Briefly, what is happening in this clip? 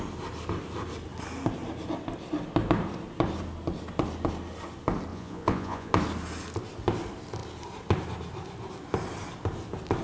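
Chalk writing on a chalkboard: quick taps and scratches as letters and numbers are formed.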